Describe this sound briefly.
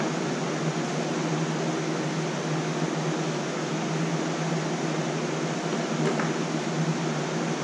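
Steady whir of a cooling fan with a constant low hum.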